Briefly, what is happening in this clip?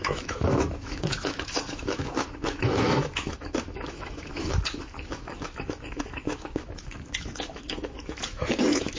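Close-miked wet eating sounds: chewing, sucking and lip-smacking on sinewy cooked tuna head, with the squelch of fingers pulling the meat apart in oily sauce. Irregular wet bursts come throughout.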